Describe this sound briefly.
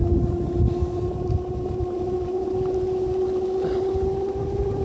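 Electric vehicle motor whining at one steady pitch that creeps slowly upward, over a low rumble of wind on the microphone.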